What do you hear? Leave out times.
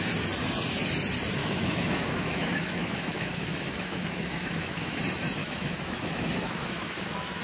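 Florida East Coast Railway mixed freight train passing close by, its autoracks, tank car and covered hoppers rolling along the track with a steady, loud noise of steel wheels on rail.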